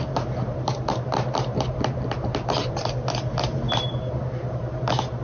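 Irregular light clicks and taps, several a second and clustered in the first half, over a steady low hum from a running computer. A short high tone sounds once about three and a half seconds in.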